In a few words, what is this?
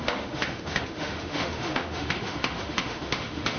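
power hammer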